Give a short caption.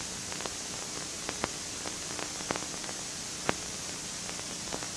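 Steady tape hiss with a faint low hum and scattered sharp clicks: the noise floor of a videotape audio track with no recorded sound.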